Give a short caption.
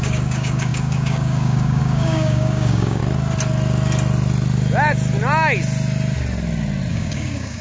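Small engine of a verticutting machine running steadily.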